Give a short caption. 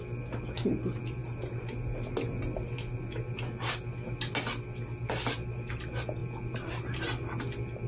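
Scattered light clinks and taps of spoons against an aluminium baking tray as people eat from it, over a steady low electrical hum.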